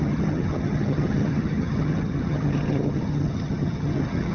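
Wind buffeting the microphone of a handheld compact camera, a heavy steady rumble, with the low steady drone of a passing inland motor cargo ship beneath it.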